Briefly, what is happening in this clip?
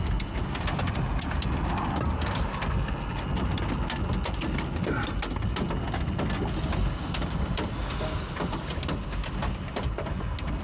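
Scattered raindrops ticking irregularly on a car, over a steady low rumble from the vehicle.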